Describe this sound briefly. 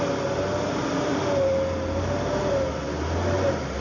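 Diesel engines of coal-hauling dump trucks running under load on a muddy haul road: a steady drone.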